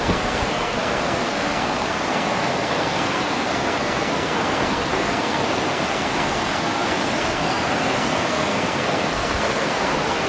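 River in flood, fast muddy water rushing and churning along a stone-walled channel: a steady, even rushing of water.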